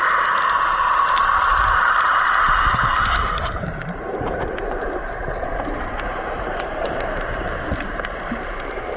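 Muffled underwater rush of wave surge and churning bubbles, as picked up by a camera held under the water, with low rumbling knocks through the middle and scattered small clicks. The bright hissing part of the rush falls away about four seconds in.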